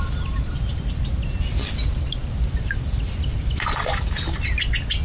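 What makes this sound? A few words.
birds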